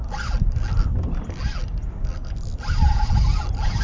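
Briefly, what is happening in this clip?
Spinning fishing reel working while a hooked fish is fought: irregular spells of mechanical buzzing and whirring from the reel and line, over a low rumble.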